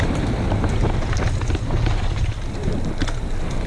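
Wind buffeting the microphone of a camera on a mountain bike descending a gravel trail at speed, over the rumble of the tyres and frame. Scattered sharp clicks come from stones and the bike's chain rattling.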